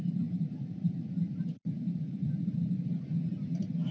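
Steady low background rumble on the recording, with a brief, complete dropout of the audio a little under two seconds in.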